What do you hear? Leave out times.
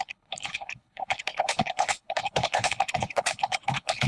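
Typing on a computer keyboard.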